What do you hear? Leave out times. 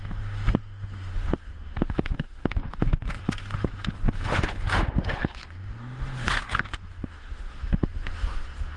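Water splashing and sloshing against a sailing International Moth dinghy in irregular bursts, with a low steady drone underneath.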